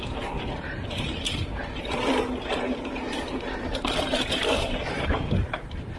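Mountain bike descending a dirt singletrack: steady wind and tyre rumble with rapid clicking and rattling from the bike's hub and drivetrain. A faint hum joins about two seconds in and stops shortly before the end.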